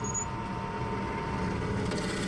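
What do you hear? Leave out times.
Wood lathe running with a steady motor hum while a hand turning tool cuts a desert ironwood burl ring blank.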